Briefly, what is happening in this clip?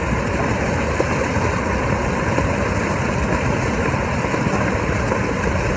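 Steady mechanical hum with a hiss over it: the pool's circulation pump running, with a couple of brief faint clicks.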